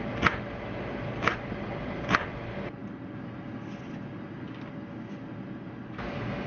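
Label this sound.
machine hum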